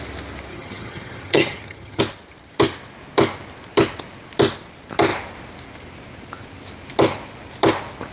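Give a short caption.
Axe chopping into a standing tree trunk.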